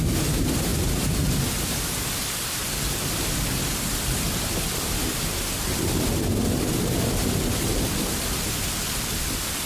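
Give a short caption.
Thunderstorm: steady rain falling, with rolling thunder.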